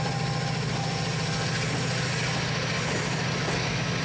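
Pair of Class 68 diesel locomotives working under power as they haul a train away, a steady low engine drone, with the coaches rolling past on the rails.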